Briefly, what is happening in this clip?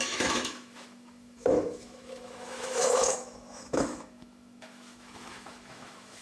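A wire fry basket and stainless steel bowl clattering as fries are tipped in.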